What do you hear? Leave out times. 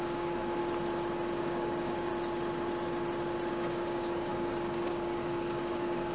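On board a 1996 NovaBUS RTS transit bus with a Detroit Diesel Series 50 four-cylinder diesel and Allison transmission.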